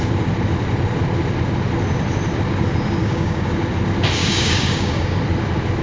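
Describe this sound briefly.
Inside the cabin of a 2011 NABI 416.15 (40-SFW) transit bus, its Cummins ISL9 inline-six diesel engine running steadily.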